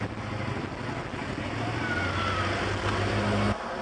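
A loud, steady low engine rumble that cuts off suddenly near the end.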